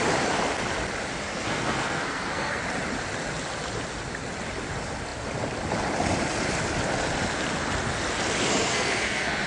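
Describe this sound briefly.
Small sea waves washing in over rocks and onto a pebble shore.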